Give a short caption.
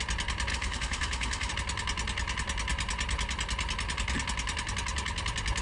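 Engine of a small outrigger fishing boat running steadily.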